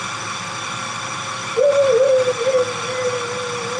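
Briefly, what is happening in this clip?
Food processor motor running steadily, whirring as it grinds a chickpea falafel mixture toward a sandy texture.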